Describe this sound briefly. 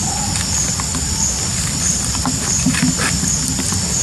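Steady high-pitched chirring of insects in the grass, with occasional short crinkles and clicks as a young long-tailed macaque handles a plastic snack wrapper.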